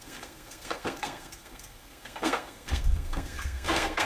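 A bicycle being wheeled and handled: light clicks and knocks, a sharper knock, then from about three seconds in a low rumble with clattering as the bike is moved.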